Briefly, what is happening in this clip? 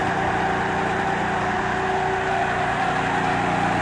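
Engine of a ride-on power trowel running steadily as its twin rotors finish a wet concrete slab, a loud, even drone.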